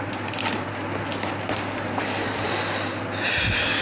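Hands handling a cardboard appliance box, giving a few light clicks and taps. Near the end comes a short rush of breathy noise with a low thump, the loudest sound.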